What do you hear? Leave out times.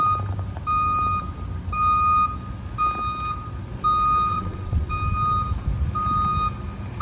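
Backup alarm on a Mack rear-loader garbage truck beeping steadily as the truck reverses, over its diesel engine running.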